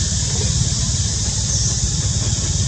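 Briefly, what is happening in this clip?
Steady high-pitched drone of an insect chorus in tropical forest, over a low steady rumble.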